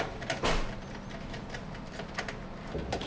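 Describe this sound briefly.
Screwdriver driving motherboard screws into the case standoffs: a run of small metallic clicks and ticks as the screws turn and seat.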